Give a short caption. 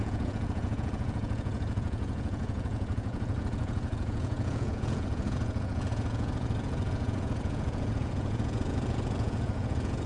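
Yamaha Raptor 700R sport quad's single-cylinder engine running steadily at low revs, close to idle, heard from the rider's seat.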